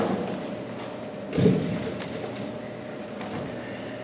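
Footfalls on a wooden gym floor as a person steps down off a folding chair and moves about: a sharp thump at the start, a duller one about a second and a half later, and a few light taps.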